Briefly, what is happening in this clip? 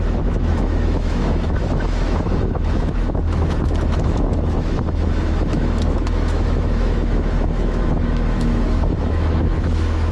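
Fishing boat's engine running steadily with a low drone, with wind buffeting the microphone.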